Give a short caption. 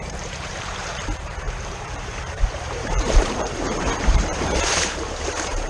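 Shallow stream running steadily.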